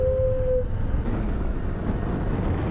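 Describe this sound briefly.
Motorcycle riding along at road speed, with heavy wind noise on the rider's camera microphone.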